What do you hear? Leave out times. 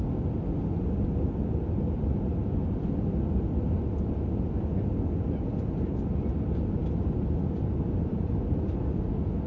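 Jet airliner's engines and airflow heard from inside the passenger cabin during the climb after takeoff: a steady, low-pitched noise that holds an even level throughout.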